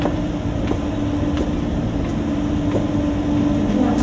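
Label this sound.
footsteps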